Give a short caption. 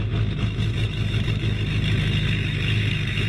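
2004.5 LLY Duramax 6.6-litre V8 turbo diesel cold-started in winter.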